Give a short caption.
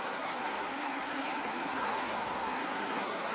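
Air-driven hydraulic pump of a Gedore press running steadily, a loud hiss with a steady hum, as it builds pressure against a driveshaft seized in its wheel hub. The shaft does not move, and the pressure tops out at 17 bar.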